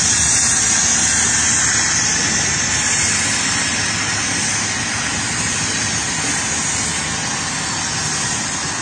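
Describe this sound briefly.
Hydraulic truck tipper tilting a loaded sugarcane truck on end to dump its cane, over the steady noise of sugar mill machinery.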